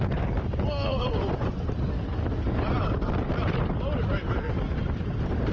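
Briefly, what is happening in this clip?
Wind buffeting the microphone over the rumble of a suspended swinging roller coaster running along its track.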